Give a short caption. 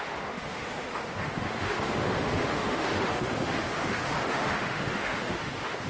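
Wind buffeting a handheld phone's microphone over the hiss and scrape of skis sliding on snow during a downhill run, swelling and dipping.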